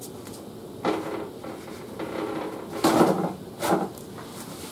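Kitchen handling noises: a light click, then a few short scrapes and rustles.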